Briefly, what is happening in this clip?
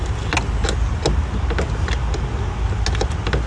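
Irregular light clicks and ticks of a small 7/32 hand wrench being worked, a little at a time, on a screw threaded into the plastic housing of a blend door motor. A steady low rumble runs underneath.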